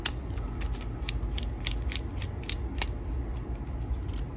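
Small screwdriver turning a tiny screw out of a cassette deck's metal tape-transport frame: a run of light, irregular clicks of the tool tip on the screw, several a second.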